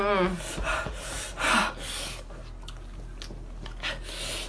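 A short wavering groan, then several sharp, hissing breaths through the mouth. This is a teenager reacting to the burning sourness of a mouthful of Warheads sour candy.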